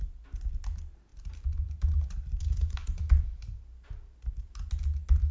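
Typing on a computer keyboard: irregular runs of keystroke clicks with dull thumps, broken by short pauses.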